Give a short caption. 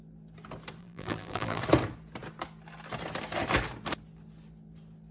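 Paper gift bag and packaging rustling and crinkling as they are handled, in several bursts with short knocks between, over a steady low hum.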